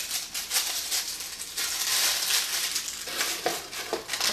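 Clear plastic bag crinkling and rustling irregularly as it is handled and pulled open, loudest around the middle.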